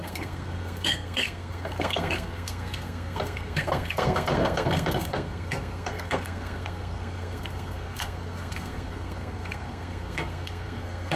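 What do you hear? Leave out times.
A metal fork clinking, knocking and scraping against a frying pan and pot as seasoned steaks are moved around, in scattered irregular strokes over a steady low hum.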